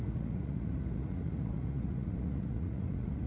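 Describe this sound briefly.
Jet airliner cabin noise in flight: a steady low rumble of engines and rushing airflow, even in level and pitch throughout.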